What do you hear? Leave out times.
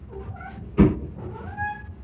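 Domestic cat meowing several times in short calls.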